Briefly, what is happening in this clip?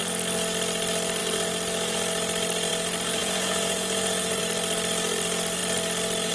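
Wabeco F1200 milling machine running as its insert face-milling cutter machines a casting, a steady motor-and-spindle hum.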